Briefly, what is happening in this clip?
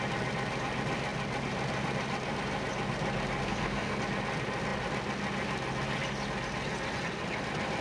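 Tractor engine running under load while a PTO-driven Valentini Rambo 1000 stone crusher grinds up the road surface, a loud, dense, steady crushing clatter.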